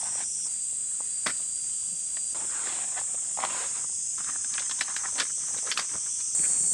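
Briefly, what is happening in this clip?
Steady high-pitched insect chorus, with scattered clicks and knocks from a folding camp table's pole frame being pulled from its stuff sack and snapped together.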